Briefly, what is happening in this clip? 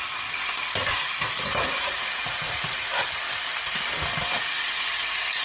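Prawns simmering in a sauce in a frying pan, sizzling steadily, with sharp clicks and scrapes from a metal slotted spatula.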